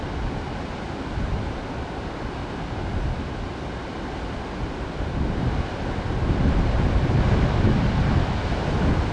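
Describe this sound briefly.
Wind buffeting the microphone over the wash of sea surf on the shore.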